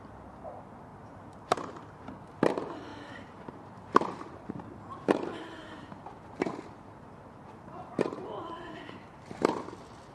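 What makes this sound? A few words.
tennis rally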